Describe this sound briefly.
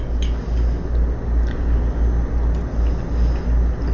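A person chewing a mouthful of food.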